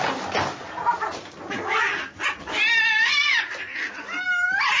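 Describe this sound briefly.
Agitated cats yowling and caterwauling.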